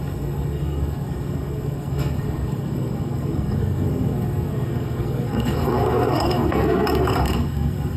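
A steady low hum. About five and a half seconds in, a second or so of clattering and scraping with a sharp clink as a glass bowl of food is handled and a metal spoon works in it.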